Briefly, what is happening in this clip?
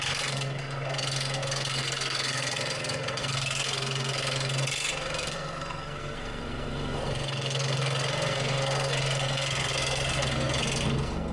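Electric scroll saw running, its fine reciprocating blade cutting a small block of wood: a steady motor hum under a rasping cutting noise that swells and eases as the wood is fed through.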